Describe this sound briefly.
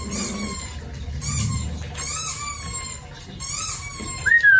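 Puppies whining in a run of short, high cries.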